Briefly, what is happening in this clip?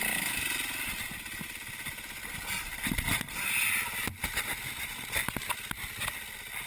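Single-cylinder off-road motorcycle engine running and revving as the bike climbs a rough, rocky dirt trail, with frequent knocks and rattles from the bike over the ruts.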